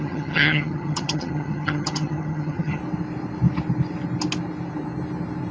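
About ten faint, irregular clicks from computer input at a desk, over near-silent room tone.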